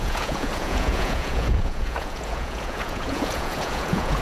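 Rushing, churning river water as a kayak runs a ledge drop and small rapid, with paddle splashes and wind buffeting the microphone.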